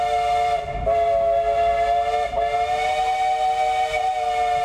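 Steam locomotive's whistle blowing one long blast, a chord of several steady tones sounding together, faltering briefly twice.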